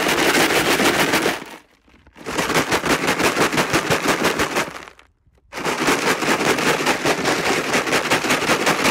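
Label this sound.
jug of rocks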